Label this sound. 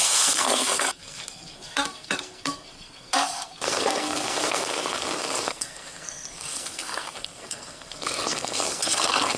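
frying pan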